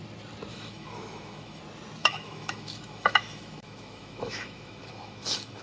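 A knife clinking sharply against a plate while cutting roast lamb leg: one clink around the middle, then two close together about a second later. Softer eating noises follow near the end as he bites into the meat.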